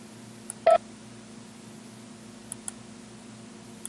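Computer mouse buttons clicking, in faint pairs of quick clicks twice, with one much louder short knock about a second in, over a steady low electrical hum.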